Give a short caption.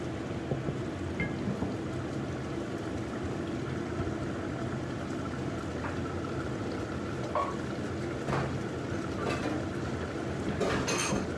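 Kitchen sounds.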